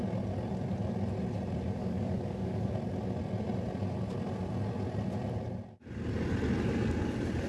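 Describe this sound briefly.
Steady machine-like hum with a hiss in a kitchen while masala fries in a pot on a gas stove.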